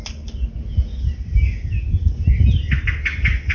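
Puppies scuffling and bumping on a fleece blanket, with irregular low thumps, and high chirping calls that turn into a quick run of chirps in the last second or so.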